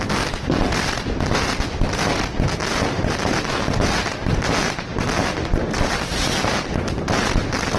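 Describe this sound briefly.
Pangu 'Rain Man' firework cake firing: a dense, rapid crackle of glittering crackling stars, with heavier pops scattered among it, going on without a break.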